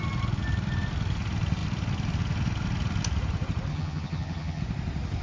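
Steady low engine rumble from a slow-moving Plasser track maintenance machine passing and motorcycles idling close by, with one sharp click about three seconds in.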